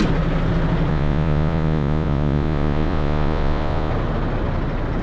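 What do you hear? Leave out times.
Steady low drone of an idling lorry's diesel engine.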